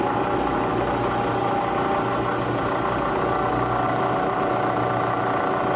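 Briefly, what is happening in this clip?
Bridgeport Series I CNC vertical milling machine running steadily, its spindle drive giving a continuous hum with a high whine.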